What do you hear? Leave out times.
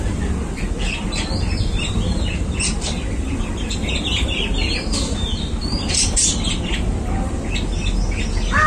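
Small birds chirping in short, repeated high calls throughout.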